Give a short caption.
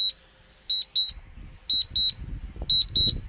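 Drone flight app's autolanding alert.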